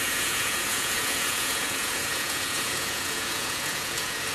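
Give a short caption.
Molten lead hissing and sizzling in a damp sand mould just after pouring, a steady hiss that slowly fades.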